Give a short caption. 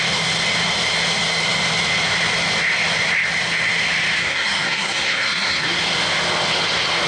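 F-15E Strike Eagle's twin jet engines running on the ground, giving a loud, steady turbine whine over a dense rush. Late on, a lower tone slides down in pitch and the sound begins to shift and ripple.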